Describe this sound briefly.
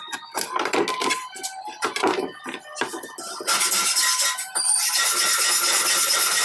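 Hand work on a strip of wooden quarter-round molding.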